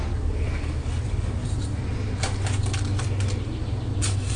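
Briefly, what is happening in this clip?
Paper Band-aid wrapper crinkling and clicking irregularly as a kitten bats it around in a bathroom sink, over a steady low hum.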